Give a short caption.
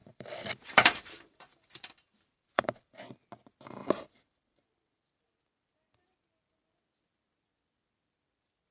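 Handling noise from hands working a small capacitor and pliers close to the microphone: a sharp click.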